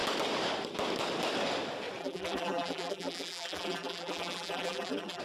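A string of firecrackers going off in a rapid, continuous crackle of small bangs, with a couple of brief lulls.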